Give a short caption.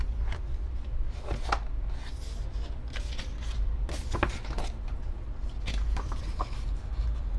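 Hands opening a picture book and turning its paper pages: scattered taps and rustles.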